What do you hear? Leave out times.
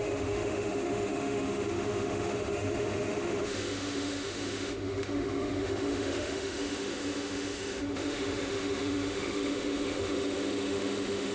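Metal lathe running with a carbide insert cutting the cold-drawn steel body: a steady machine hum with cutting hiss.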